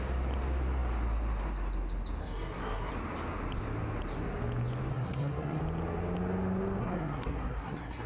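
Street traffic: the steady hum of passing cars, with one engine's tone rising in pitch midway through as a vehicle pulls away. A bird gives a rapid run of short falling chirps about a second in, and again near the end.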